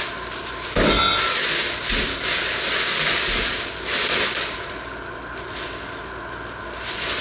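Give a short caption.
Thin plastic bags rustling and crinkling as they are handled and pulled off a piece of meat.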